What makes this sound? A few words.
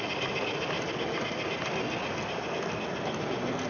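model train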